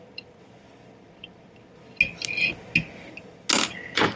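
Small handling clicks from a wire whip-finish tool and hands at a fly-tying vise. Quiet at first, then a sharp click about halfway through and a few light ticks, then two louder short rustling knocks near the end.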